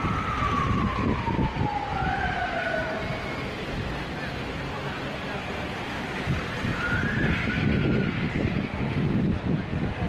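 Siren of a motorcade escort vehicle: one falling wail lasting about three seconds near the start, then short siren chirps later on. Passing SUVs and crowd voices lie underneath.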